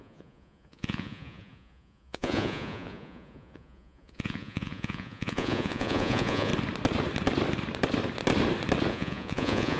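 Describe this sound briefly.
Brothers Pyrotechnics Medalist 30-shot, 500 g fireworks cake firing.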